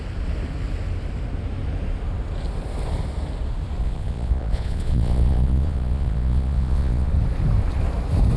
Barcelona: Beach in november
beach, november, waves, barcelona, people, talking